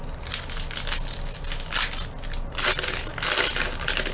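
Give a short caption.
Trading-card pack wrappers crinkling and tearing while packs are opened and the cards handled, in short irregular rustles.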